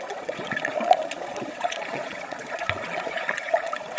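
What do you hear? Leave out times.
Water gurgling and sloshing around a swimmer, rising and falling unevenly.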